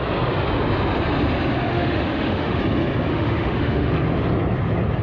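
Military jet making a low pass at an air show, a loud steady engine roar.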